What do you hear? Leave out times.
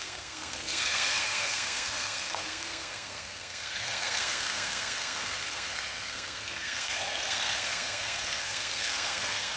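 Spoonfuls of appe batter sizzling in the hot oiled cups of an appe pan.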